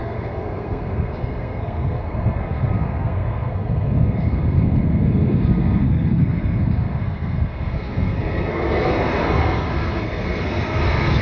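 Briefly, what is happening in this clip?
Airbus A320-family jet airliner on final approach with gear down.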